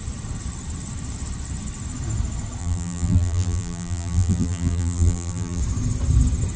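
Steady high-pitched trilling of insects, over a low rumble of wind on the microphone that comes in gusts in the second half.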